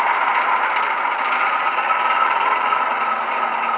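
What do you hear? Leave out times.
Recorded Class 08 diesel shunter engine sound from a DCC sound decoder, playing steadily through the small speaker of a Bachmann model locomotive as it runs with a train of wagons.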